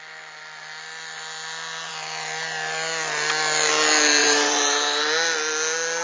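Radio-controlled model airplane's small glow engine buzzing at high revs as the plane makes a low pass. It grows louder to a peak about four and a half seconds in, its pitch dips and rises again, then it fades.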